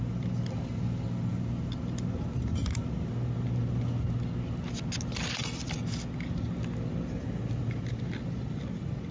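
Small metal clicks and scrapes as a screwdriver works in an angle grinder's carbon-brush holder, with a short rattle of small parts about five and a half seconds in. A steady low hum runs underneath.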